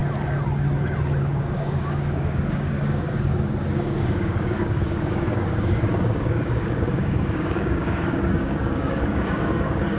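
Diesel engines of parked fire trucks idling in a steady low rumble, its strongest low tone fading about three and a half seconds in.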